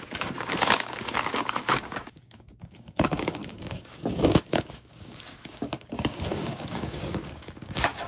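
Brown paper and plastic parcel wrapping being torn and crumpled by hand as a package is unwrapped: irregular crinkling and ripping, with a short lull about two seconds in.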